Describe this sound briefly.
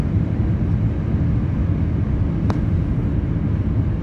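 Airbus A350 cabin noise heard at a window seat beside its Rolls-Royce Trent XWB engine: a steady, deep rumble of engine and airflow.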